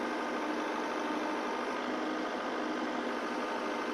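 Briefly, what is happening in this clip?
Kubota compact tractor's diesel engine running steadily with a constant whining tone while the front loader hydraulics lift and tilt a steel tote cage.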